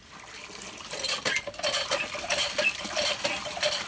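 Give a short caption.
Water gushing from a pipe into a plastic bucket of soapy water, splashing and frothing up the suds.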